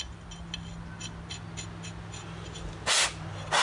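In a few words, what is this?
brake drum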